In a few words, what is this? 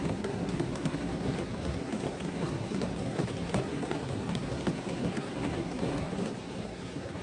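desk thumping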